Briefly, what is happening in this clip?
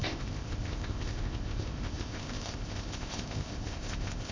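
Guinea pigs eating hay: crisp crunching and chewing of dry hay stems with light rustling.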